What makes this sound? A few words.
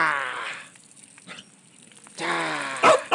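dog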